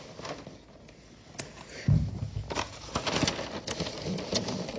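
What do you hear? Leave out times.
Rustling and crinkling of a roll of Christmas wrapping paper being handled and unrolled.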